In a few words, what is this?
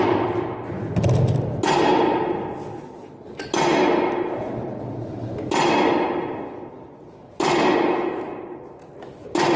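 hammer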